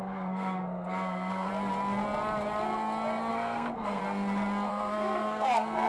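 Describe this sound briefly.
Peugeot 206 RC rally car's four-cylinder engine at high revs inside the cabin, pulling hard through the stage.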